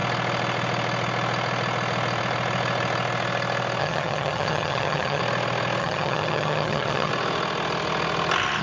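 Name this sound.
diesel engine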